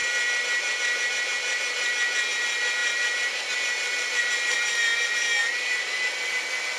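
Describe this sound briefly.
Presto Salad Shooter's electric motor running with a steady high whine as it grinds walnuts through its shredding cone: a little loud, a little noisy.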